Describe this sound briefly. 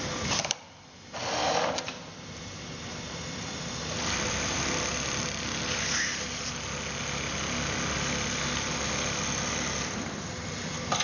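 Jooke computerised template sewing machine running steadily as it stitches shirt collars held in an acrylic template.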